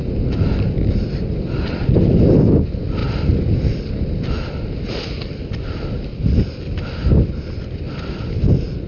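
Wind buffeting the microphone of a skier moving fast behind dogs, with a heavy gust a little over one and a half seconds in. Skate skis and poles scrape and knock on the snow, with a few sharper knocks in the second half.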